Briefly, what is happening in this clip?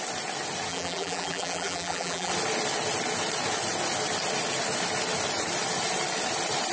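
Sabudana pakoras deep-frying in a kadai of oil: a steady sizzle with a few sharp pops.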